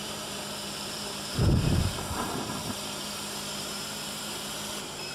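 Laser marking machine running while it engraves a board: a steady hum and hiss, with a brief louder low rumble about one and a half seconds in.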